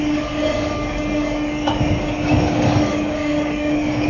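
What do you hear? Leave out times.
Varmo cattle feeding machine running with a steady hum as it dispenses hay along the feed alley, with three sharp knocks spread through.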